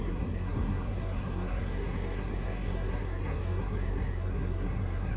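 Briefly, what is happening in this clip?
Kubota F300SW engine-driven welder-generator running steadily: a constant low engine hum with a faint steady whine above it.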